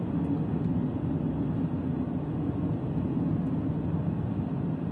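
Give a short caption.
Steady road and engine noise heard inside a moving car's cabin, a low, even rumble that holds constant throughout.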